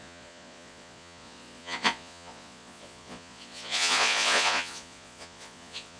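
A wooden spoon is set down on the table with a sharp double clack about two seconds in. Near the middle comes about a second of rustling as a hand reaches for a seasoning bottle, then a few faint ticks.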